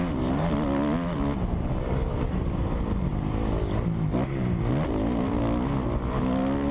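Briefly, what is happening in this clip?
Dirt bike engine revving hard, its pitch repeatedly climbing and falling as the throttle is opened and shut and gears change, heard from the rider's helmet.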